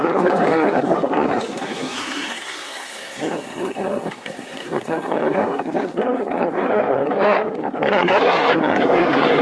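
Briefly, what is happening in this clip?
Electric RC Humvee running on a three-cell LiPo, driven over gravel: a loud, noisy rush of tyres on gravel and wind on the microphone that swells and drops as the truck speeds up and slows, with brief whines from the motor.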